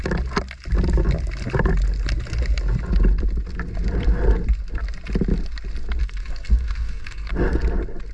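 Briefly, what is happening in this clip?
Water sloshing and bubbling around an underwater camera housing just below the surface, with a steady low rumble and many small crackling clicks.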